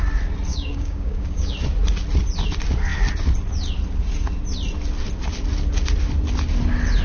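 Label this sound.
grinding stone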